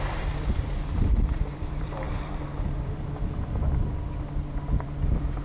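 Wind buffeting the microphone of a camera riding an open chairlift, rumbling unevenly with a stronger gust about one and a half seconds in, over a steady low hum.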